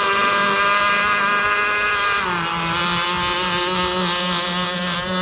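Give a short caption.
Large RC speedboat's two-stroke gas engine running at high revs as the boat planes across the water.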